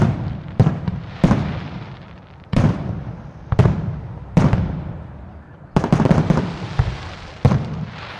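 Aerial firework shells bursting overhead: a string of sharp booms, each trailing off in a rolling echo, with a quick cluster of several bangs a little past the middle.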